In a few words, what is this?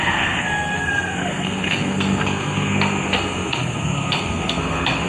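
rooster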